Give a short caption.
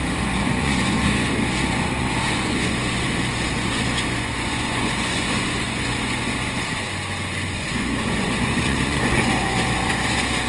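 Wind buffeting the microphone of an action camera on an inflatable boat, with choppy water splashing around the hull and a low steady motor hum underneath.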